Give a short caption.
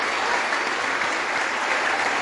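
Audience applauding steadily.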